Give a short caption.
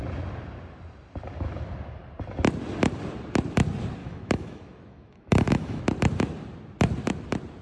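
Aerial fireworks display: a rushing noise of shells going up.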